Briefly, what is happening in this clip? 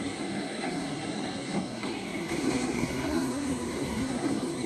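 BRAIT BST-1300Y electric snow shovel running steadily, its 1300 W electric motor spinning the auger as it throws snow.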